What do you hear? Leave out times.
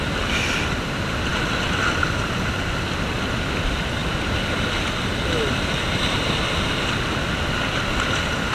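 Sea waves washing and churning among the rocks of a breakwater: a steady hiss of surf with no single standout crash.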